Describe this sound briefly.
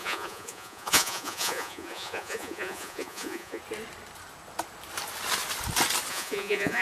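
Footsteps crunching over dry leaves and debris: an irregular scatter of sharp crackles and clicks.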